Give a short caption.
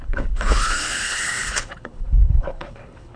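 Cordless drill with a Phillips bit backing screws out of the wet/dry vacuum head's housing in about seven short bursts, each whine rising as the motor spins up and falling as it stops. Small clicks and knocks of handling come between the bursts.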